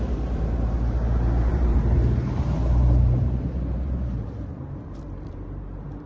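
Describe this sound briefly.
A road vehicle passing by.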